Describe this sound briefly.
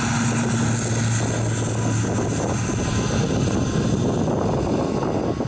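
ATR 72-600's twin turboprops at takeoff power, with the steady buzz of the six-bladed propellers, during the takeoff roll.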